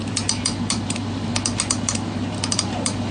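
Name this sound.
comb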